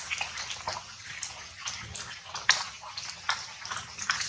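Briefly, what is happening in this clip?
Rain falling: a dense, irregular patter of small drops ticking.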